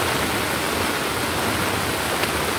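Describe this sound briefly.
Steady rush of a rain-swollen river in flood, an even hiss of moving water with no breaks.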